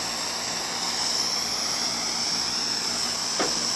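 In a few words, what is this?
blow torch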